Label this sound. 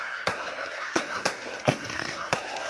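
fireworks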